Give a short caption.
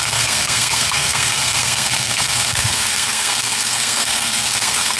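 Sausage patties sizzling steadily in a frying pan, with a fork clinking and scraping against a bowl as egg is mixed into batter.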